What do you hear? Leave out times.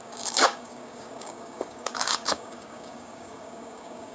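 Plastic crinkling and tearing as the seal is picked off the top of a new seasoning shaker, in short bursts.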